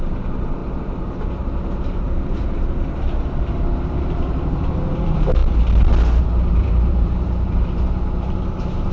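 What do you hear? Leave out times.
Mercedes-Benz O 405 N city bus under way.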